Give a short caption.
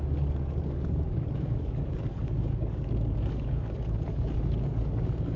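Heavy rain falling on a vehicle with its engine running underneath as a steady low hum.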